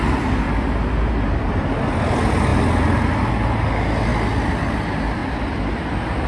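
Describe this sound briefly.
Road traffic: a heavy vehicle's engine running as it passes.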